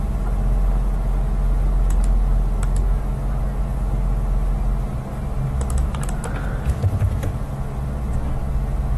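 Computer keyboard keystrokes and clicks: a few single clicks, then a quick run of them about six to seven and a half seconds in, over a low steady hum.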